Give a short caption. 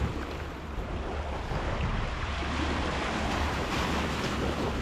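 Rough sea, churned up by a strong westerly wind, surging and breaking against a rock breakwater, with wind buffeting the microphone as a steady low rumble.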